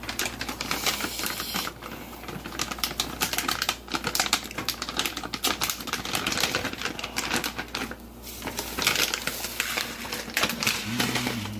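Plastic bags and food packaging crinkling and rustling as they are handled, a dense irregular crackle that swells and eases throughout.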